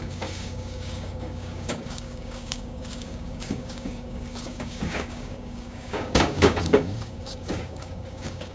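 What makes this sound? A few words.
kitchen noise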